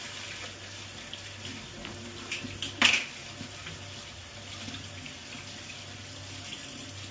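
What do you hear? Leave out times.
Kitchen tap running steadily into a sink while hands are washed under it.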